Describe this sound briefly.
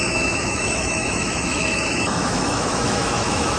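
Steady loud rush of a jet airliner's turbine on the apron, with thin high whining tones over it.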